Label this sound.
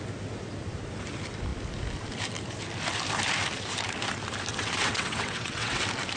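plastic sheet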